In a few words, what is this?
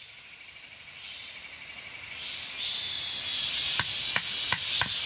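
machete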